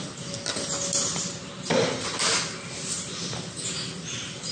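Large steel shears snipping leather lining: a few faint, separate snips as the excess lining is trimmed off along the stitched edge of a sandal upper.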